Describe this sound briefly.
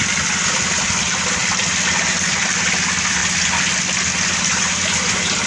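Steady gushing of a stream of water pouring into shallow water crowded with carp, with a steady low hum underneath.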